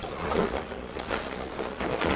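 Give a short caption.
Irregular knocks and clatter of hard objects, about a dozen short hits spread through, over a steady low hum.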